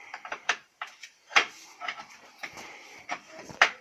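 A string of irregular clicks and light taps as hands handle the wiring and plastic fittings of an old wall-mounted electrical board.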